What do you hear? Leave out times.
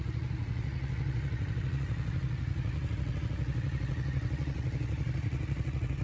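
Yamaha MT-07's 689 cc parallel-twin engine idling steadily through an Arrow aftermarket exhaust, a loud, even low throb.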